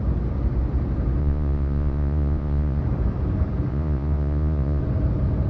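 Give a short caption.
Transit bus running under way, a steady low engine and drivetrain rumble, with a faint whine that rises in pitch several times as the bus gathers speed.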